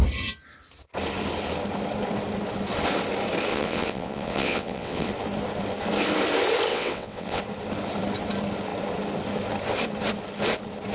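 A bench drill press running steadily, its tapered bit cutting into a patterned metal cutlery handle lubricated with cutting oil, with a rasping scrape over the motor's hum. It is tapering out a small pre-drilled hole so a ball bearing will seat in it. A short knock comes just before the drilling starts, under one and a half seconds in.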